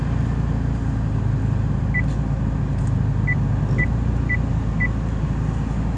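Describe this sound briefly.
Maruti Suzuki Baleno running at idle with a low hum, while its reverse parking sensor gives short high beeps.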